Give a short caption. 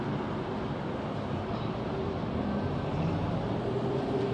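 Slow car traffic: several cars' engines running and tyres rolling on pavement, a steady mixed noise with faint rises and falls in engine pitch.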